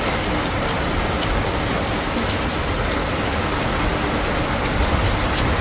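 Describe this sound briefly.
Heavy rain falling steadily: an even, unbroken hiss with a few faint ticks of drops.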